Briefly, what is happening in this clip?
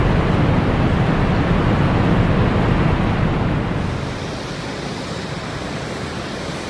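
Waterfall.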